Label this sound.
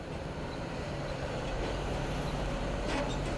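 traffic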